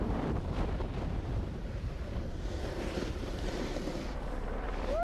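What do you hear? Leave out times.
Wind buffeting a body-mounted camera's microphone, mixed with a snowboard sliding through slushy snow, as the rider carves and skids sideways to a stop.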